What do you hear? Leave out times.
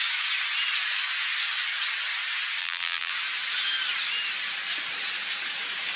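Steady rain falling on a river's surface and the riverside trees.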